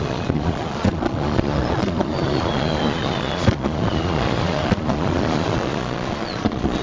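Aerial firework shells bursting: about seven sharp, irregular bangs, some under a second apart and others a second or more, over a steady background haze. A faint falling whistle comes near the middle.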